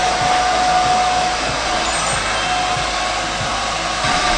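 Handheld hair dryer blowing steadily while drying wet hair. A steady whine in its airflow fades about one and a half seconds in, and the blowing gets a little louder near the end.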